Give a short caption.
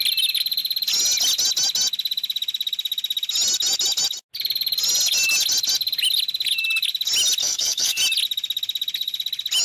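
Bird lure-call recording of a prenjak kepala merah (red-headed prenjak).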